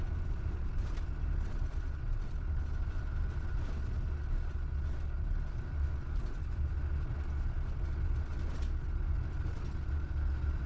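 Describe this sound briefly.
Blue Bird school bus driving along a road, heard from inside by the driver's seat: a steady low engine and road rumble, with frequent short rattles and knocks from the body.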